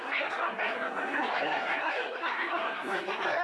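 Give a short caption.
Crowd chatter: many people talking over one another at once, a dense, unbroken babble of voices.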